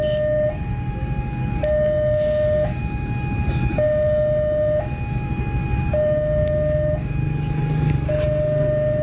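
Railway level-crossing warning alarm sounding its two-tone signal, alternating between a lower and a higher tone roughly once a second, which warns that the crossing is closed for an approaching train. Underneath is a steady low engine rumble.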